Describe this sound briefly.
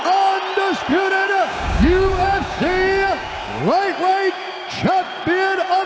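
A ring announcer's voice over the arena PA, stretching the winner's announcement into long, drawn-out held syllables, over steady crowd noise.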